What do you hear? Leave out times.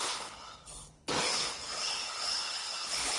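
GL Racing GLA 1/27-scale AWD mini RC car driving.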